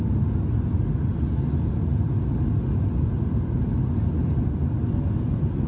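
Cabin noise of a Boeing 737 MAX 8 on final approach, heard from a window seat beside its CFM LEAP-1B engine: a loud, steady low rumble of engine and airflow, with a few faint steady high tones over it.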